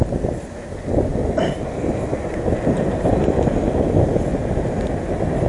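Mountain bike rolling fast down a paved road: wind buffeting the camera microphone, mixed with tyre rumble. It builds over the first second, then stays loud and rough.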